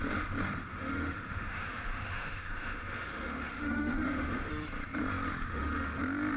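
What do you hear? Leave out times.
Honda dirt bike engine running under load, its pitch rising and falling several times as the throttle is worked over the rough trail, with wind buffeting the helmet-mounted microphone and the bike rattling over bumps.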